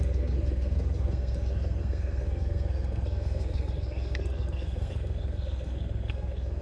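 An engine idling steadily, a low even drone throughout. Faint high chirps come in briefly about three and a half to five and a half seconds in.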